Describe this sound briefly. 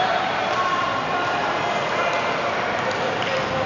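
Basketball game noise in a gym hall: a ball bouncing on the court amid players' and spectators' voices.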